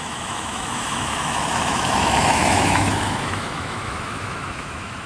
Sound effects > Vehicles
car rain 07
A recording of a car passing by on Insinöörinkatu 30 in the Hervanta area of Tampere. It was collected on November 7th in the afternoon using iPhone 11. There was light rain and the ground was slightly wet. The sound includes the car engine and the noise from the tires on the wet road.
car, engine, rain, vehicle